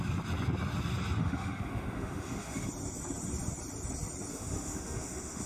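Steady rumble of a car driving, with road and engine noise and wind buffeting on the microphone. The sound shifts a little about two seconds in.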